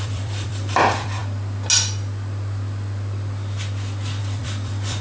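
Kitchen knife slicing a tomato and knocking on a wooden cutting board: two sharp knocks about a second apart, then a couple of faint ticks.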